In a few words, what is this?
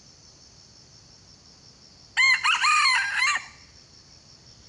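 rooster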